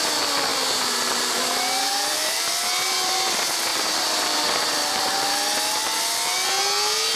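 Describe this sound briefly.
Kawasaki ZZR1400's inline-four engine under hard acceleration.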